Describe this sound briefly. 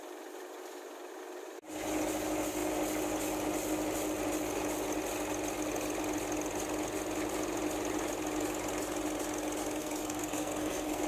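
New Vishvakarma (NVT) thresher running at a steady speed, its belts, pulleys and drum giving a loud, even mechanical hum and rattle with a steady tone throughout.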